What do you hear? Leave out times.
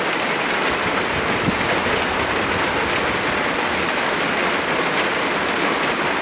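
Heavy rain falling on a roof and the trees around it, a steady dense hiss with a few scattered drips.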